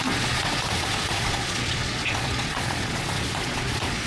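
Green-paste gravy with vegetable pieces sizzling in oil in a kadai, with a steady hiss and many small crackling pops. A steady low hum runs underneath.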